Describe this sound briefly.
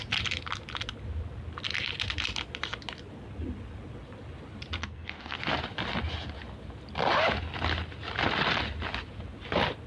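Crinkling and rustling of a glossy plastic zippered pouch being handled and pressed down into a plastic toy truck's bed, in irregular bursts with short pauses between them.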